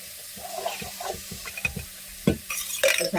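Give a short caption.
Light metal clinks and knocks of a steel puttu maker being handled while the steamed puttu is pushed out.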